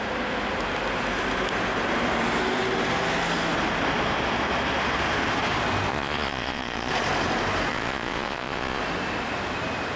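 Steady city street traffic noise, swelling for a few seconds from about two seconds in as vehicles pass.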